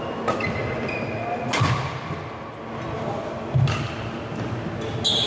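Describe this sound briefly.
Badminton rallying in a sports hall: irregular sharp racket strikes on a shuttlecock and short squeaks of shoes on the court floor, echoing in the large hall.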